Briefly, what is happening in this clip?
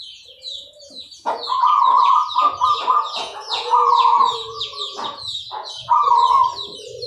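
Zebra doves (perkutut) cooing in repeated short trilled phrases, over continuous high chirping of small birds.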